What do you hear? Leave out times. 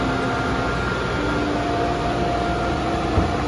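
Steady whirring hum of convenience-store kitchen equipment and its fans.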